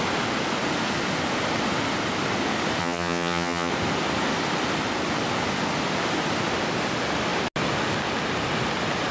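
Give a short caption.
Swollen, silt-laden river in flood rushing past in a steady, loud roar of churning water.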